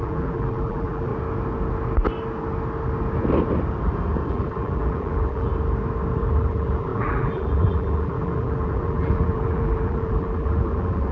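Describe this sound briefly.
Steady machine hum with a constant tone and low rumble, with scattered faint clicks now and then.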